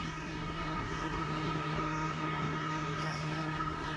Sound effects > Other mechanisms, engines, machines
250629 Albi advertisement Billboard - Sound exploration MKE600
Subject : Exploring the different recording angles of a billboard. Date YMD : 2025 June 29 Sunday Morning (07h30-08h30) Location : Albi 81000 Tarn Occitanie France. Sennheiser MKE600 with stock windcover P48, no filter. Weather : Sunny no wind/cloud. Processing : Trimmed in Audacity. Notes : There’s “Pause Guitare” being installed. So you may hear construction work in the background. Tips : With the handheld nature of it all. You may want to add a HPF even if only 30-40hz.
Shotgun-mic, Outdoor, Sunday, Tarn, Occitanie, billboard, Early-morning, fan, MKE600, Sound-exploration, Hypercardioid, France, Morning, Albi, bill-board, 2025, June, 81000, City